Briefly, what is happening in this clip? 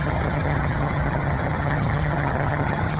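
Diesel engine of a long-hood Peterbilt semi truck with twin stacks running steadily at low speed as the truck pulls a loaded flatbed trailer slowly across a lot.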